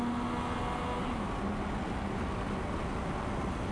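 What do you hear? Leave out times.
Yamaha Tracer 900's three-cylinder engine with an Akrapovic exhaust under way at road speed inside a road tunnel, over wind rush.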